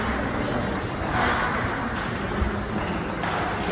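Celluloid-type table tennis balls clicking off tables and bats: a scattering of short, sharp ticks.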